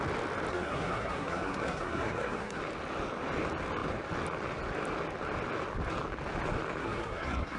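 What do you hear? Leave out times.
Fat bike rolling along a packed-snow trail, heard from a camera mounted on the bike: steady noise from the wide knobby tire on snow with scattered ticks and knocks over the bumps.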